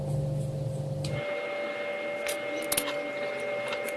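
Small hard parts of a plastic lamp holder and screwdriver being handled during wiring: a few sharp clicks, the loudest two close together about three seconds in.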